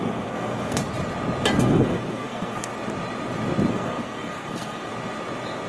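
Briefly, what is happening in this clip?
A steady machine whir with a constant high whine over it, with a few soft thuds and clicks on top.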